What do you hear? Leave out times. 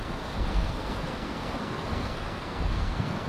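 Wind buffeting the microphone in gusts over the wash of breaking waves.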